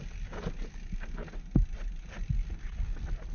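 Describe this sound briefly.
Mountain bike ridden downhill over a loose, rocky trail: the frame and chain rattle and knock over the stones, with the freewheel ticking as it coasts.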